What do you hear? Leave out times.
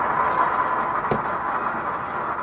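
Car collision with a van.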